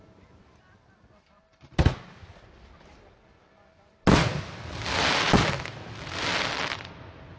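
Aerial fireworks bursting: a sharp bang about one and a half seconds in, then a louder bang past the middle and another just over a second later, with two swelling hisses around and after them.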